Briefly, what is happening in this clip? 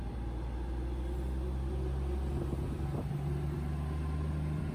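Diesel High Speed Train (HST) running slowly past the platform.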